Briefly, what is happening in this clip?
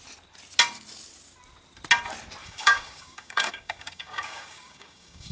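A handful of sharp metallic clinks and scrapes from butchering tools handled at the carcass, each with a short ring.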